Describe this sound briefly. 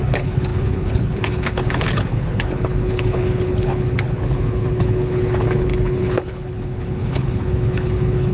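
Steady low drone of an Airbus A330-200's cabin air conditioning while parked at the gate, with a thin steady tone above the hum. Scattered clicks and knocks come from passengers stowing bags in the overhead bins.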